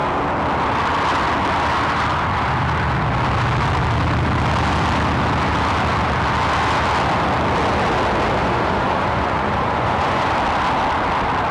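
Dense motorway traffic of cars and lorries: a loud, steady rush of tyre noise, with a deeper engine hum from a passing lorry swelling about three to five seconds in.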